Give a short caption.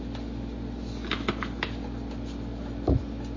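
Spice containers handled at a kitchen counter.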